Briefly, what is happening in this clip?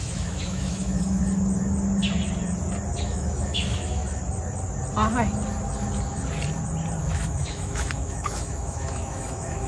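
A steady chorus of insects, with scattered sharp clicks of hand pruning shears snipping okra pods and some rustling of the okra leaves.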